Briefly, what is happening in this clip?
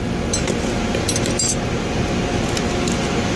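Steel combination wrenches clinking against other tools as they are set back into a toolbox drawer and the hand rummages among them.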